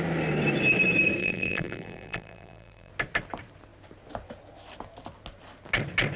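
A car pulling away fast, its engine noise joined by a brief tyre squeal, which cuts off about one and a half seconds in. Then comes a run of scattered light knocks and clicks.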